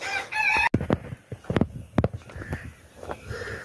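A rooster crowing, cut off abruptly about a second in, followed by scattered clicks and knocks.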